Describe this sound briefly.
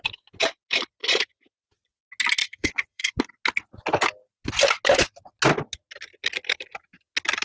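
Irregular metal clicks, knocks and scrapes as a finned valve cover is set onto a small-block Chevy cylinder head and its bolts are started by hand.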